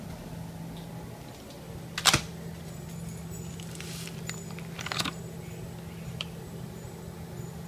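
Phone handling noise: a few sharp knocks and rubs on the phone as it is held close over a slice of bologna, the loudest about two seconds in and another about five seconds in, over a faint steady low hum.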